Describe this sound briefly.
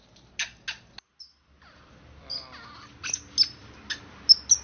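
A pet monkey clambering on netting and a metal rail: faint scattered taps and rustles.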